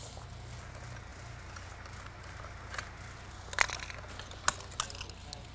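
Carpet being handled and shifted on a plywood board: faint rustling with a few short knocks about three and a half and four and a half seconds in, over a steady low hum.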